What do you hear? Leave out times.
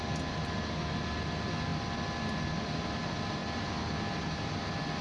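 Steady rush of airflow and air conditioning inside an Airbus A320 cockpit in the climb, over a low hum, with a couple of faint steady whining tones.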